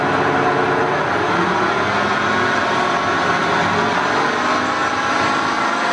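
Wells Index vertical milling machine's head running in high range, its motor fed by a variable frequency drive turned down to 15 hertz, so the spindle turns at about a quarter of its 600 RPM setting. It is a steady mechanical running sound with several steady whining tones, and its lowest hum drops away near the end.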